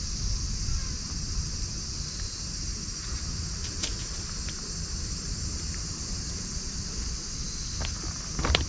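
Steady high chirring of crickets, with a low rumble underneath and a few faint clicks near the end.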